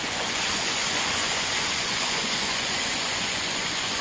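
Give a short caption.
Rushing water of a rocky creek running in rapids and small falls, a steady even rush that grows a little louder in the latter part.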